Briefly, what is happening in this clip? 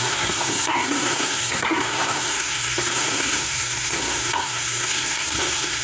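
Diced carrots and potatoes sizzling in melted butter in the stainless inner pot of an Instant Pot on sauté mode. A few knocks and scrapes come in as the vegetables are tipped in and stirred with a spatula.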